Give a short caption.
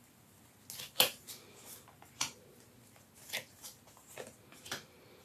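Oracle cards being handled: faint rustles and about half a dozen sharp snaps of cards being shuffled and laid down.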